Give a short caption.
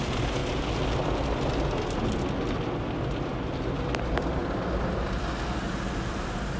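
Automatic tunnel car wash heard from inside the car: water jets and spray beating steadily on the body and windshield.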